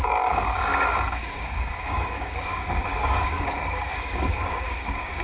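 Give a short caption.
Water rushing and splashing along a Melges 24 sailboat's hull as it sails fast under spinnaker through chop.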